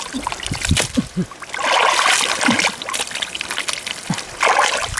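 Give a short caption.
Hands groping and scooping through thick mud and muddy water, with uneven sloshing and splashing.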